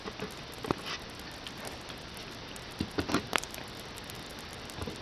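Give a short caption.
Scattered small clicks and taps with brief rustling over a steady hiss: the handling sounds of a hand moving close to the dollhouse and camera.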